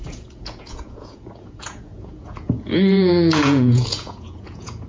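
Close-up chewing and lip smacking with small clicks and crunches as seafood and cucumber are eaten. About two and a half seconds in, a woman hums one long falling "mmm" of enjoyment, the loudest sound.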